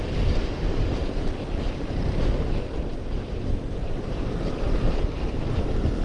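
Wind rushing over the microphone of a motorcycle on the move, a steady noise with a low rumble underneath.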